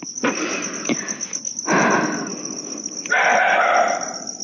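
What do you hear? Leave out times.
Dogs barking and yelping several times.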